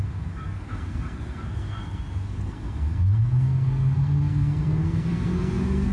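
A motor vehicle engine on the nearby street, with low steady traffic rumble; about three seconds in, a low engine note rises slightly in pitch and then holds, as a vehicle accelerates past.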